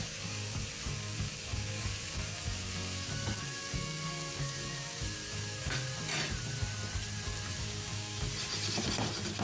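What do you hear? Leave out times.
Scrambled eggs with sautéed vegetables and ham sizzling in a hot pan as they are stirred and turned with a slotted spatula, the spatula clicking and scraping against the pan again and again.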